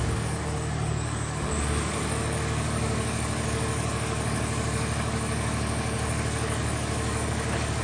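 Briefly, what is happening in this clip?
Hydraulic power unit of a mobile car-shell baler running steadily with a low hum, while its hydraulic cylinders fold the press lids down over the scrap in the chamber.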